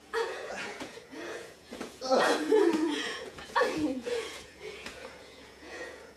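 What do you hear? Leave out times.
People wrestling in play: scuffling, slaps and bumps mixed with laughter and shouts, in a small room's echo.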